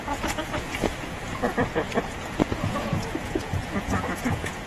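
A small flock of Italian-breed hens clucking quietly close by, with many short, scattered calls.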